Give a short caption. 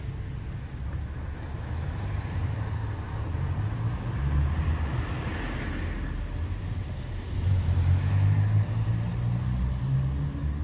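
Road traffic on a city street.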